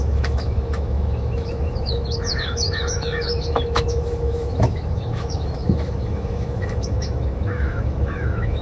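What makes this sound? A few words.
bird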